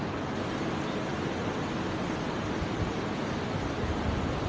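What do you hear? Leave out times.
Steady, even rushing noise of the prayer hall's room tone, with no distinct events.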